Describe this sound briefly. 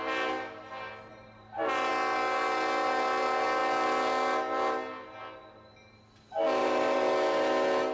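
GP16 diesel locomotive's air horn blowing for a grade crossing.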